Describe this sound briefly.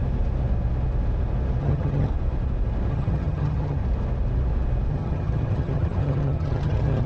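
Cessna 182's engine and propeller droning steadily in the cabin on the landing approach.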